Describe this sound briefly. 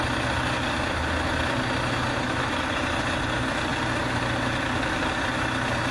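A heavy truck engine idling steadily.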